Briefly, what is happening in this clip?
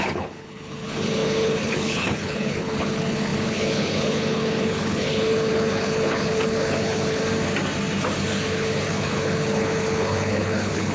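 JCB JS220LC excavator heard from inside the cab: diesel engine running under load with a steady whine, while the bucket digs into broken rock with scattered knocks and scraping.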